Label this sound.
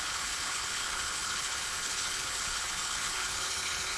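rotary tool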